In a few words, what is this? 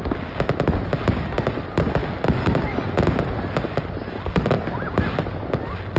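fireworks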